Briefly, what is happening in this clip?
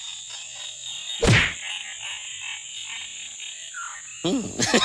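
Steady high insect drone with animal calls over it.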